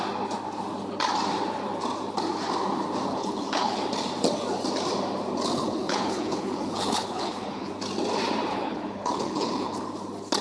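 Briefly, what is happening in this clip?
Tennis balls struck by rackets in a rally.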